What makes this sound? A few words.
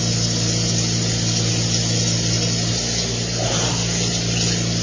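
faucet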